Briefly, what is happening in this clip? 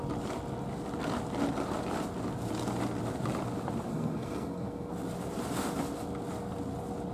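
A cat eating wet food from a bowl: irregular soft chewing and smacking, with occasional sharp clicks against the bowl.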